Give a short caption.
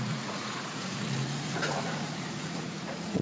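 Car cabin noise while driving slowly.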